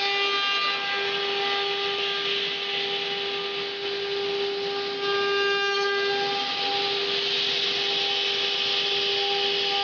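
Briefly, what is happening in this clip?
4-axis CNC router's spindle whining at a steady pitch while its bit carves a wooden log, with a hiss of cutting wood that rises and falls as the tool moves.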